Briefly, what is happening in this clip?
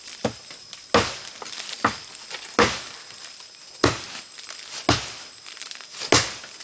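Axe chopping into wood.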